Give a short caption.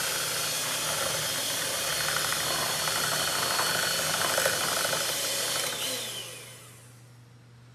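Mondial electric hand mixer running, its steel beaters whisking thick, fridge-set custard cream smooth to break up lumps.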